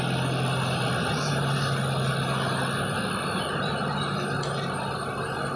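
Motor vehicle engine running with a steady low hum that slowly fades.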